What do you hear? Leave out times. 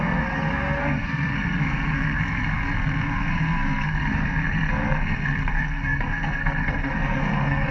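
Dirt-track race car's engine running hard at race pace, heard from inside the cockpit.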